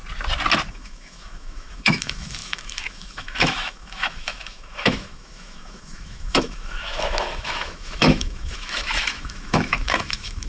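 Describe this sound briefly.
A pickaxe striking dry, stony earth over and over as a cave is dug out.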